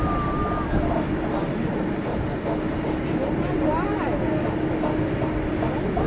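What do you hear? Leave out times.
Steady wind rushing over the microphone high up an Intamin drop tower.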